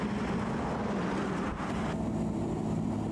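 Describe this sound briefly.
Highway traffic: diesel buses and trucks driving past, with continuous engine noise and tyre noise on the road.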